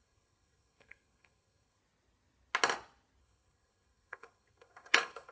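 Metal cylinders knocking against a glass tank and each other as they are handled: two sharp knocks about two and a half seconds apart, the second among a quick scatter of lighter clicks.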